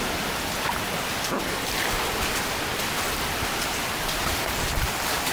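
Steady rain falling, with scattered sharp drop taps and a louder low bump near the end.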